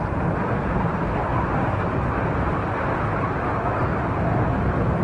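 Steady rushing, rumbling noise of a fairground ride car in motion. It cuts off abruptly near the end.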